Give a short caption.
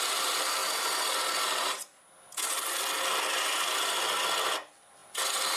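Parting tool cutting a tenon into a spinning walnut blank on a wood lathe: a loud, rough scraping hiss. It comes in three passes.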